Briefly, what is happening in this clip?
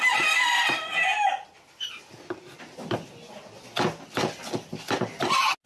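A kitchen knife chopping celery leaves on a wooden cutting board in quick, regular taps.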